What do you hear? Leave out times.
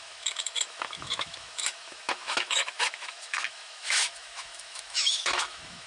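Irregular metal clinks and taps from hand tools and parts on the cast-iron swivel base of a Reed 208 vise.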